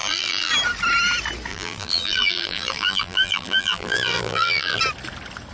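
Gulls in a feeding crowd giving harsh squealing calls, with a quick run of short cries about halfway through.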